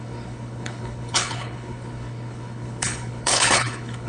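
Handling noises from small plastic glue bottles being picked up and their caps worked at: a short scrape about a second in, a sharp click about three seconds in, then a quick clatter.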